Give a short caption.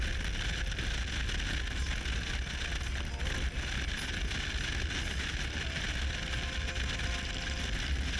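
Motorcycle cruising at steady highway speed: a constant low engine drone under heavy wind rush on the microphone.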